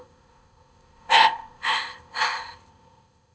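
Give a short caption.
A woman crying in short gasping sobs.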